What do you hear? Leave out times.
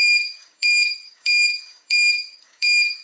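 The buzzer of a 2S–8S LiPo battery low-voltage alarm gives one short, shrill beep for each button press while its alarm threshold is stepped up 0.1 V at a time.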